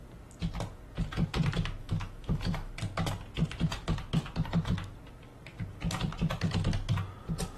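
Typing on a computer keyboard: a quick run of light keystrokes, thinning out briefly midway, while a file is being saved.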